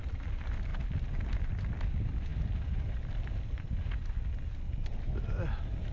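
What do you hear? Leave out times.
Wind rumbling over the camera microphone of a mountain bike rolling down a rocky dirt singletrack, with a steady run of small clicks and rattles from the tyres on loose gravel and from the bike.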